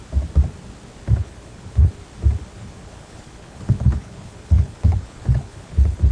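Keystrokes on a computer keyboard, typed in an irregular run with a short pause partway through, coming through as dull low thuds.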